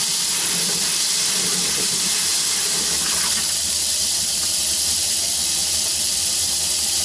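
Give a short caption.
Myford lathe running while a large twist drill in the tailstock bores into a spinning steel workpiece. It makes a steady hiss of cutting and machine noise over a low hum, with a thin high whine.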